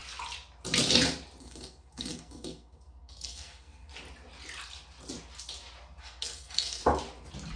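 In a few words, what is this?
running water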